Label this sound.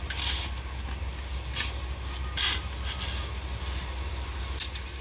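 hoe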